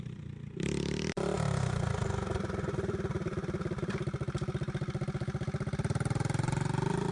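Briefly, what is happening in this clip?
A homemade trike's Honda-style 107cc engine revving up and down while spinning donuts, its pitch rising and falling over and over.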